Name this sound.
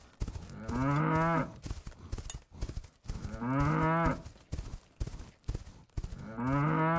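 cow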